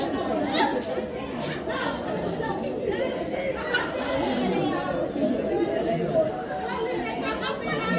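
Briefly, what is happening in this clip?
Indistinct chatter of many students' voices at once, steady throughout, with no single voice standing out.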